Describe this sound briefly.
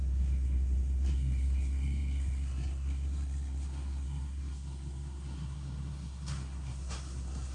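Bobcat S175 skid steer loader's diesel engine running as the machine works.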